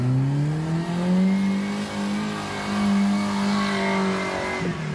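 Off-road vehicle's engine revving up over about a second and held at high revs for a few seconds, then dropping sharply near the end as the throttle comes off.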